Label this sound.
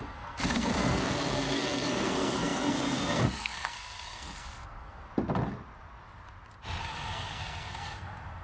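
chainsaw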